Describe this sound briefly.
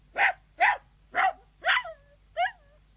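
Sealyham terrier barking and yelping in short bursts.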